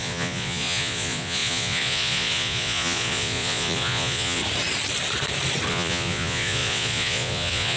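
Fern fronds and leafy undergrowth rustling and brushing as someone pushes through them on foot, with a few small snaps and crackles.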